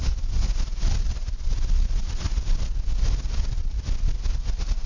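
Wind buffeting the microphone: a loud, uneven low rumble that surges in gusts, with a gusty hiss above it.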